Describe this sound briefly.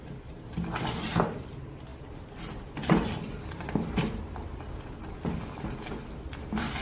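Wooden spoon stirring a thick white sauce in an aluminium saucepan.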